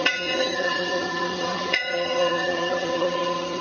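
Steam locomotive bell of the Eureka & Palisade No. 4 being rung: two slow strikes about a second and a half apart, each ringing on with a long, clear tone. It is the bell rung as the train gets ready to move off.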